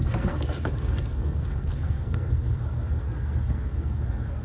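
Steady low outdoor rumble, with a few faint clicks and handling noises in the first second as the drain tubing is worked onto the engine block drain cock.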